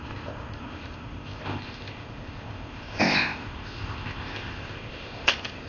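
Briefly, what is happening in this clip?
Water splashing as a hooked sea bass thrashes at the surface and is scooped into a landing net, over steady wind and water noise.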